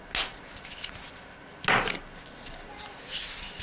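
Plastic highlighter marker pens being handled as one is swapped for another: two sharp plastic clacks about a second and a half apart, then a soft rustle near the end.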